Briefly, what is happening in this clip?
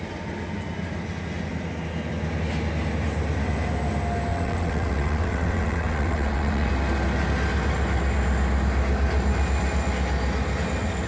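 Diesel-hauled freight train passing close by.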